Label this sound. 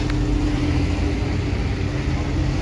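truck engine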